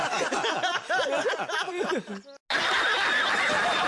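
A man laughing loudly in quick, repeated falling bursts, which cuts off about two and a half seconds in. After a short gap, a studio audience laughs and claps.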